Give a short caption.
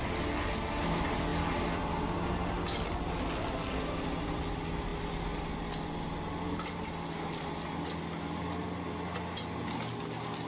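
Mini excavator's engine and hydraulics running under load as a hydraulic screw-type stump-grinding attachment bores into tree stumps, chewing the wood into chips.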